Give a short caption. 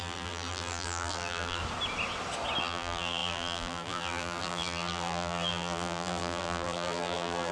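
Outdoor ambience with birds chirping.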